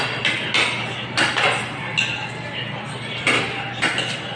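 Spoons and forks clinking and scraping on plates and bowls as several people eat: irregular sharp clicks, with one ringing clink about two seconds in.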